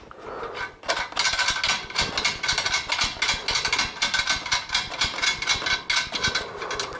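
A nut being run onto the M10 bolt that holds a drill-sharpening jig to a belt grinder's base: a quick, even series of metallic clicks, several a second, starting about a second in.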